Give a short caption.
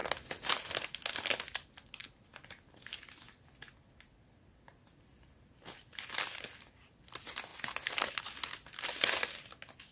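Thin plastic zip bags of diamond-painting drills crinkling as they are handled, in faint, irregular bursts with short quiet pauses between.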